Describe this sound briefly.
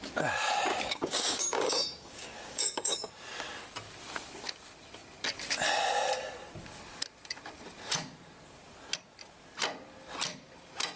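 Hand wrenches clinking and tapping against steel hydraulic hose fittings as the fittings are turned and tightened, in scattered sharp metal clicks with a few short muffled sounds in between.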